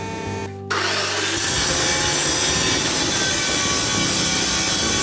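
Angle grinder grinding a Damascus steel billet, a loud, steady harsh grinding noise that starts about half a second in.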